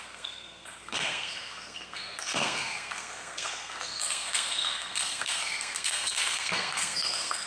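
Table tennis balls clicking off bats and tables in irregular pings, ringing on in a large hall.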